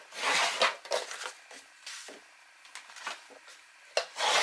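Bone folder rubbed firmly along the fold of a piece of cardstock to burnish the crease: two scraping swishes, one just after the start and one near the end, with light paper rustles and taps between.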